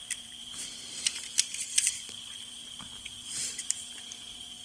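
Small clicks and taps of fingers handling a die-cast metal model car, a cluster of sharp ticks about one to two seconds in, over a faint steady high-pitched hum.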